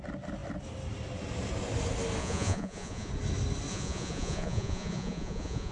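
Jet airliner passing low overhead: steady engine noise with a whine that slowly falls in pitch, broken briefly about three seconds in.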